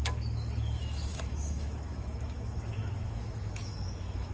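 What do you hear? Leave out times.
Handling of a barebow recurve as an arrow is nocked and drawn.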